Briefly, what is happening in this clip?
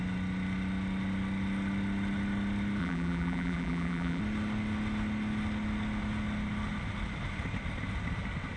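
Yamaha XS850's three-cylinder engine running under way on the road, its note climbing slowly in pitch as the bike gathers speed.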